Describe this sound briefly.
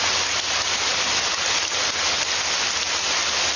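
Heavy rain falling steadily, an even, unbroken hiss of countless drops with no thunder.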